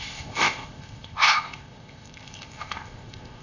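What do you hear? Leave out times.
Hands working raw chicken pieces in a steel bowl: faint wet squelching.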